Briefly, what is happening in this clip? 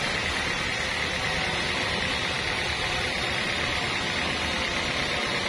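Band sawmill blade cutting lengthwise through a teak beam: a steady sawing noise with a strong high-pitched edge, even in level throughout.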